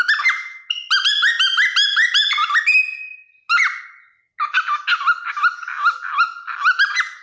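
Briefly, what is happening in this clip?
Cockatiel singing and chattering.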